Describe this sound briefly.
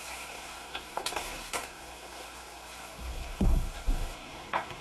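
Tendon sauce simmering in a pot with a steady low bubbling hiss, broken by scattered light clicks.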